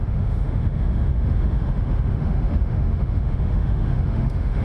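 A sport motorcycle riding at steady speed on a wet road: a loud, steady rush of wind on the camera microphone mixed with engine and road noise.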